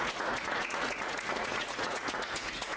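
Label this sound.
applause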